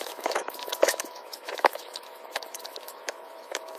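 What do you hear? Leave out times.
Irregular rustling and soft taps from hands working through a doll's curly hair and the blanket beneath it, in uneven clusters with brief lulls.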